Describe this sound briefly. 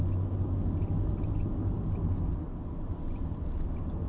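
Car engine and tyre noise heard inside the cabin of a moving car.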